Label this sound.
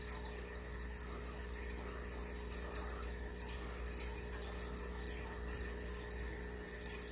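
pings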